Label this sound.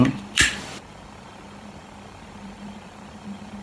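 lighter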